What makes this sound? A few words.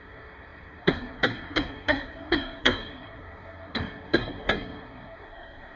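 knocking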